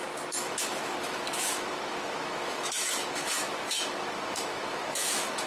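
Light metal clinks and knocks as small aluminum plates and a piece of steel angle iron are handled and set against each other on a steel welding table, with a locking clamp being picked up. About seven separate knocks over a steady background hiss.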